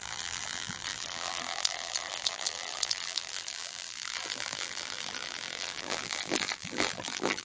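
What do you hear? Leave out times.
Free-range chickens.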